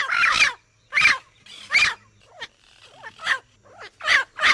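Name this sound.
parrot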